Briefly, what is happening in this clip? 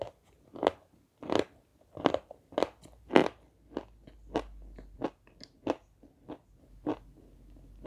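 Edible chalk dipped in wet red clay being bitten and chewed close up, with crisp crunches.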